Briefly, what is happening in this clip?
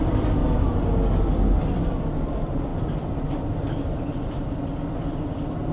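MAN NL 283 city bus driving.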